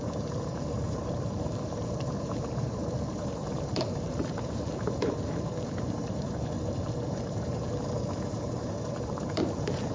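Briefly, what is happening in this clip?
Scattered sharp clinks and taps of tableware over a steady background hiss.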